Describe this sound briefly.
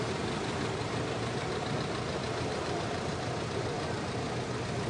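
Old tractor engines running at slow parade pace: one passes close by and another approaches.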